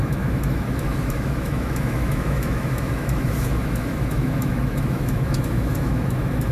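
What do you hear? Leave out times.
Steady road and engine noise of a car driving, heard from inside the cabin through a dashcam.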